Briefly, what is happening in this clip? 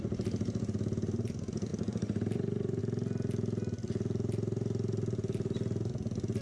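Suzuki motorcycle's engine through an aftermarket Hi Speed open-type muffler, running steadily at low road speed with the throttle eased off briefly a few times.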